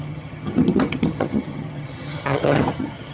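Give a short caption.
Plastic parts of a Milwaukee M18 wet/dry vacuum being handled and set down during disassembly.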